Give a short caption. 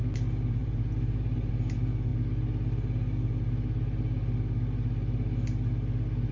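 A steady low hum throughout, with a handful of faint, sharp snips of dull scissors cutting hair scattered through it at uneven intervals.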